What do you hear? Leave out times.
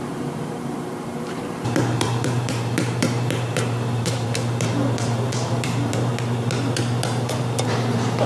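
Kitchen utensils clicking and clinking.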